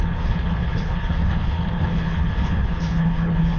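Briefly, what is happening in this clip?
Steady running noise of a 651 series limited-express electric train heard from inside the passenger car: a continuous low rumble of wheels on rail with a faint steady whine over it.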